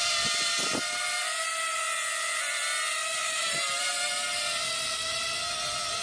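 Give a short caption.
Hover Camera Passport quadcopter hovering: the whine of its four caged propellers, several steady tones that waver slightly in pitch as it holds its position.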